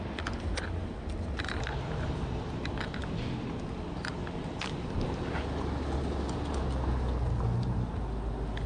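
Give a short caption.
City street ambience: steady traffic rumble.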